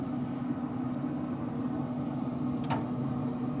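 Steady hum of a Traeger pellet grill's fan running while the grill holds temperature, with a single sharp click about three seconds in.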